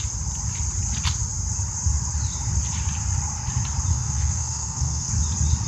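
Steady, high-pitched chorus of insects trilling without a break, with a few soft ticks and rustles of paper pages being turned.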